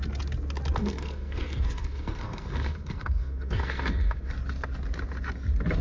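Scattered clicks and rustles of hands working in a car cabin while reaching down toward the hood release, over a steady low hum. A louder knock comes near the end.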